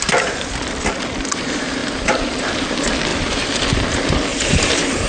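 Trek Session 9.9 downhill mountain bike rolling off down a trail: tyres crunching over dirt and gravel as the bike rattles, with scattered clicks and knocks. The noise grows slowly louder as it picks up speed.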